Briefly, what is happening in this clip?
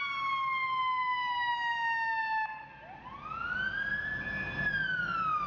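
Fire apparatus siren wailing in slow rising and falling sweeps.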